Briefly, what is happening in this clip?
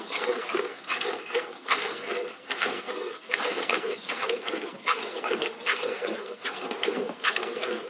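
A cow being milked by hand: streams of milk squirting into a pot in a quick, uneven rhythm, over a faint steady hum.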